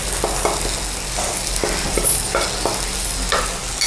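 Dried fish, shallots and curry leaves frying in a wok, a low steady sizzle with scattered light ticks as a wooden spatula stirs the pan.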